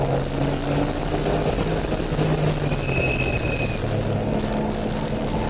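Porsche 996's flat-six engine running at track speed, its note rising and falling with the throttle through the corners, over steady road and tyre noise, heard from inside the car. A brief high-pitched tone sounds about three seconds in.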